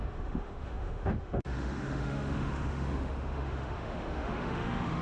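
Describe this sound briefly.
Steady road traffic noise, with a motor vehicle's engine humming close by through most of it.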